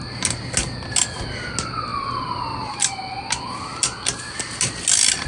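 Socket ratchet clicking and clinking irregularly on the stator cover bolts as they are run in and tightened, with a short rattle about four and a half seconds in. A siren wails faintly behind it, rising and falling slowly.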